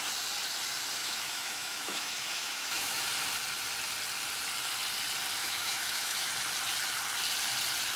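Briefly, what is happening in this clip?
A wooden spatula stirs webfoot octopus in gochujang marinade in a glass bowl, giving soft scattered clicks and scrapes.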